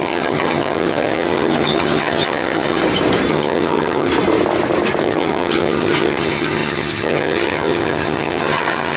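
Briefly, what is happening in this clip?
Freight train cars rolling past close by: a steady rumble of steel wheels on the rails with rapid clicking over the rail joints.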